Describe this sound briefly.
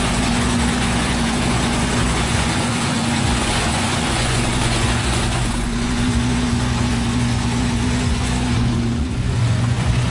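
An engine idling steadily under a constant background noise.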